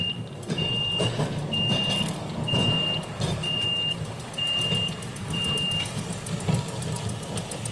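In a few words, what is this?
crossing beeper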